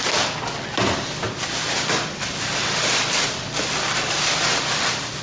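Tissue paper and a shiny gift bag rustling and crinkling as the paper is pulled out of the bag, with two sharper crackles in the first second.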